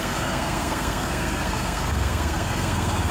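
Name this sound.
combine harvester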